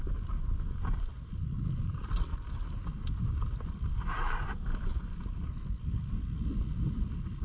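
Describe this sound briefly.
Wind buffeting the action camera's microphone as a mountain bike rolls down a rough trail, a steady deep rumble with scattered clicks and rattles from the bike over the ground.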